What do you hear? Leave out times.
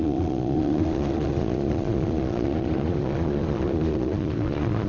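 A 2016 Yamaha R1's crossplane inline-four, fitted with an Austin Racing aftermarket exhaust, heard from the rider's seat. Its note sinks slowly as the bike rolls off and slows, with wind rush on the microphone.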